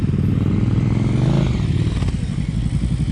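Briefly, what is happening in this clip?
Several motorcycle engines running and revving across a dirt training ground.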